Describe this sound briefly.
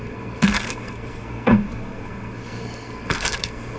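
Tarot cards being handled and laid down on the table one at a time.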